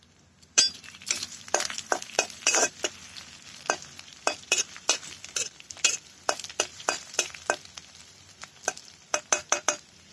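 Metal spatula scraping and knocking against an iron kadhai as onions and green chillies are stirred in hot oil, in a quick, irregular run of strokes starting about half a second in. Under the strokes is a faint sizzle of the frying.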